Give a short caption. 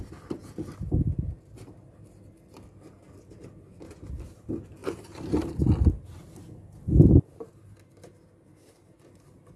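Stiff calendar paper rustling and crinkling in bursts as a paper bag is handled and its cord handles are threaded through the punched holes.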